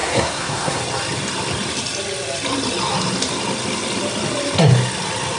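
Bathroom sink faucet running steadily, with one loud sharp knock about five seconds in.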